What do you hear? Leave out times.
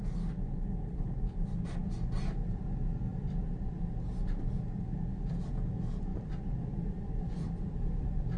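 A bristle brush scratching oil paint onto a primed painting panel in short, irregular strokes, over a steady low room hum.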